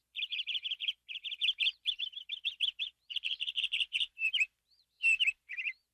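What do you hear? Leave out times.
Domestic canary singing.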